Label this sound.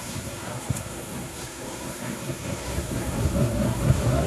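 car engine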